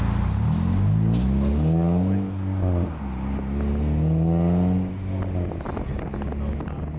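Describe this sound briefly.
Honda Civic Si with a K-Tuned exhaust, downpipe and cold-air intake, heard from inside the car as it accelerates.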